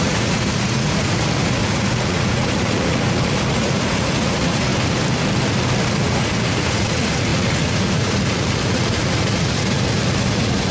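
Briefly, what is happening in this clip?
Vintage Allis-Chalmers tractors pulling pull-type combines while harvesting grain: a steady engine drone under the even noise of the threshing machinery.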